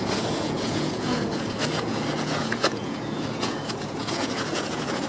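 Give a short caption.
Paper towel rubbing and wiping an aluminium scooter brake lever, a faint rustling scratch with scattered small clicks from handling the part.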